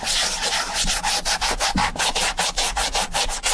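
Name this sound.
swab rubbing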